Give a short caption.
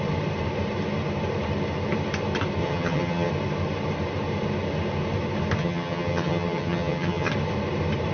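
A spoon stirring a chicken and egg batter in a plastic container, with scattered clicks and knocks against the container, over a steady low hum.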